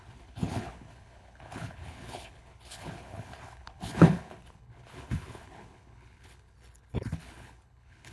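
Nylon hockey pants being handled and turned over: scattered fabric rustles and soft knocks, with one sharper thump about four seconds in.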